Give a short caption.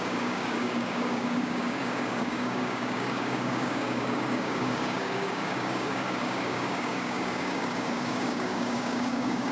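Boat engine running steadily, a constant hum under a loud, even rush of water.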